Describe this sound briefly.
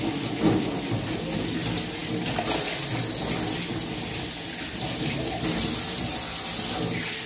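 A plastic margarine tub being scrubbed and handled in a stainless steel kitchen sink, with several sharp knocks as it bumps against the sink.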